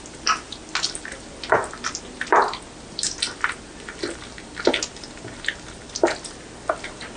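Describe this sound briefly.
Wooden spoon stirring thick, cheesy baked macaroni and cheese in a ceramic baking dish: irregular wet squelches and sticky clicks as the sauce and pasta shells are folded.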